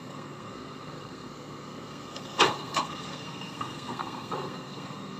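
Matador Shantui excavator running steadily as its bucket digs through wet mud, with two sharp knocks close together about two seconds in and a few lighter knocks after.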